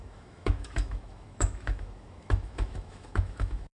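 Knobby tire on the Sur Ron's spoked rear wheel being bounced on a concrete floor, a string of thumps two or three a second, to spread fresh tubeless sealant around the inside of the tire and seal the bead. The thumping breaks off abruptly near the end.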